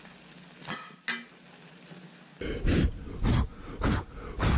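A faint steady hiss with two clinks of cutlery on a plate. About two and a half seconds in come footsteps on snowy ground at a walking pace, roughly one every 0.6 s, and they are the loudest sound.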